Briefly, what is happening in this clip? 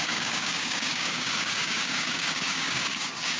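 Clear plastic bag of cut pineapple chunks being shaken and worked by hand to mix the chow, giving a continuous crinkling rustle with sharper crackles now and then.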